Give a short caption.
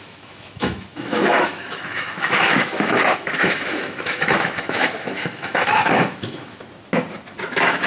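Cardboard packaging being handled.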